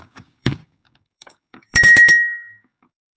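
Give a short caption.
Several sharp clicks and knocks.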